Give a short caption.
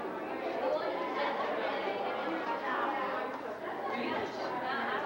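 Indistinct chatter of many people talking at once, overlapping voices with no single clear speaker.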